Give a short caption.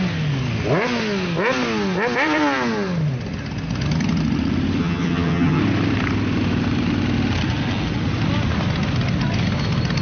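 A procession of motorcycles riding slowly past, many engines running together.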